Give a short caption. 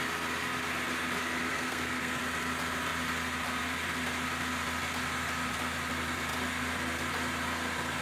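Hydraulic press pump motor running with a steady hum as the ram slowly squashes a red-hot sledgehammer head, with faint scattered ticks.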